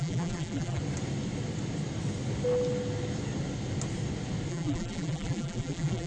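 Steady roar of jet engine and airflow noise inside the cabin of a Boeing 777-300 on approach, heard from a window seat beside the engine. A short steady tone sounds briefly about two and a half seconds in.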